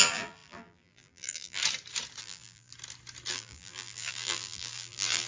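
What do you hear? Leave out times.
Parchment paper crinkling and rustling as a small handheld plastic pastry roller is pushed back and forth over soft dough lying on it, in uneven strokes.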